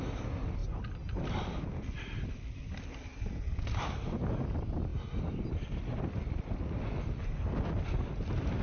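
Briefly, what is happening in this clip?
Wind buffeting the microphone of a mountain biker's camera on a fast descent down a dirt singletrack, mixed with tyre rumble on the dirt.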